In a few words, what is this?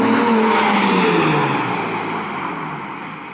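car exhaust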